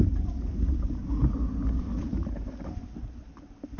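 Wind rumbling on the bike-mounted camera's microphone, with tyres rolling on a dirt road, as a bicycle is ridden. The noise fades steadily over the few seconds, with a few faint clicks.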